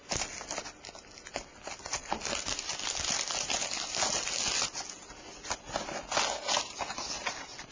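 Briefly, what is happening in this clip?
Cellophane shrink-wrap crinkling and tearing as a small trading-card box is unwrapped by hand, with the cardboard box and foil card packs handled: an irregular run of crackles and clicks.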